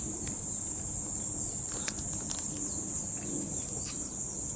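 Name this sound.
insects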